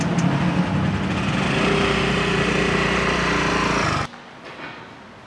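Motor scooter engine running, then revving up and getting louder from about two seconds in as it pulls away. The engine sound cuts off abruptly a little after four seconds, leaving faint background noise.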